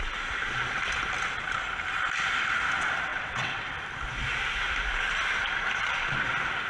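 Ice hockey skates scraping and carving across the ice, with a few sharp clacks of sticks and pucks.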